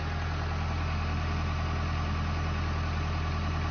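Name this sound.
backhoe engine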